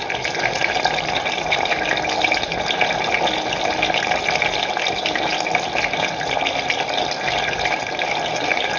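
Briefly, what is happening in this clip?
Battered banana fritters deep-frying in hot oil in a saucepan, a steady crackling sizzle.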